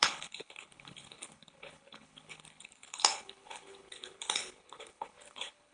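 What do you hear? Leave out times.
Blue tortoiseshell kitten chewing and crunching a raw chicken wingette, bone and all: an irregular run of wet tearing and crackling crunches.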